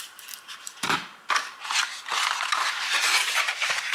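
Handling of a cardboard mouse box: a couple of sharp clicks about a second in, then steady scratchy rustling and scraping of cardboard as a cable is drawn out of the box insert.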